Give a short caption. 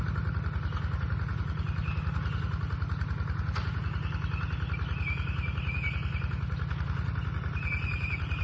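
Single-cylinder diesel engine of a Kubota RT-120 Plus walk-behind two-wheel tractor running steadily under ploughing load, a fast even chugging. It grows slightly fainter as the tractor moves away.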